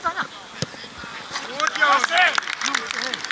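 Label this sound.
men shouting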